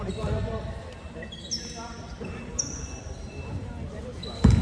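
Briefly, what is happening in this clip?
Basketball game sounds in a school gym: the ball bouncing on the hardwood floor, sneakers squeaking, and spectators talking and calling out.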